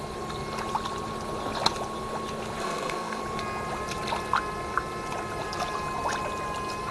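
Electric fish-shocker running with its probes in the water: a steady high-pitched whine over a low hum. A set of higher tones joins about three and a half seconds in, with a few sharp ticks.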